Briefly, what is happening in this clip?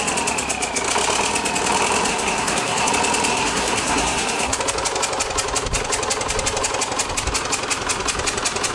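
Freshly rebuilt turbocharged tractor diesel engine, running on a stand, firing up on its first start after the rebuild.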